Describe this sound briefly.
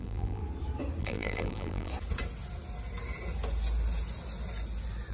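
Steel perforated skimmer clinking and scraping against a steel frying pan as fried gulab jamun are scooped out of the hot oil, a handful of short clicks, with a faint sizzle of the frying oil over a low rumble.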